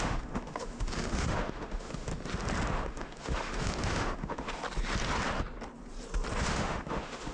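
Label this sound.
snowshoe footsteps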